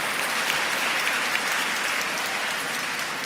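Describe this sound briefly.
A large audience applauding.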